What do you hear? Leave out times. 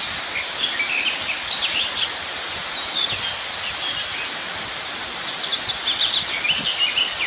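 Several birds singing and calling in quick trills and chirps over a steady outdoor hiss.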